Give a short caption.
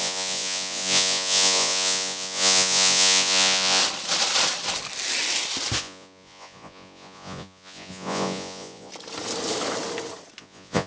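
Thin plastic bag crinkling and rustling as it is handled over a bucket of mushrooms.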